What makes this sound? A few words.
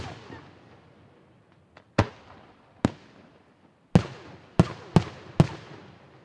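fireworks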